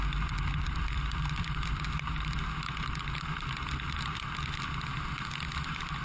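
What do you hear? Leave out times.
A vehicle travelling along a rain-soaked street: tyres hissing on the wet road.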